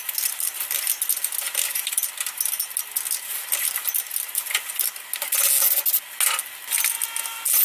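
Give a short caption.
Irregular light metallic clinks and rattles of hand tools and steel bolts as the rear sprocket is unbolted from the dirt bike's wheel hub.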